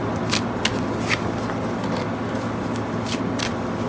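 Tarot cards being handled and shuffled, heard as a handful of sharp, separate card snaps and flicks at uneven intervals.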